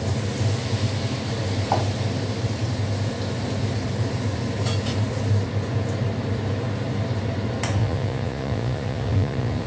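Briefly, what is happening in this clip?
Batter-coated egg omelette pieces deep-frying in hot refined oil in a kadai, a steady sizzle, with a few sharp clicks.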